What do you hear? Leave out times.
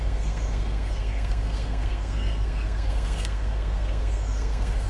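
Birds chirping here and there over a steady low outdoor rumble, with a few faint scuffs of hands pressing loose potting soil into a plastic pot.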